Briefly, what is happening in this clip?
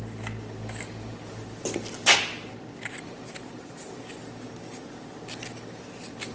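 Brass pipe fittings clicking and scraping as they are handled and screwed onto a black steel pipe.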